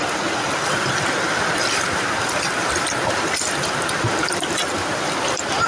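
Shallow river water running faintly and steadily, with a scatter of small splashes and drips in the second half as people wade and dabble their hands in it.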